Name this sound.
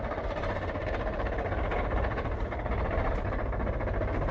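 diesel engine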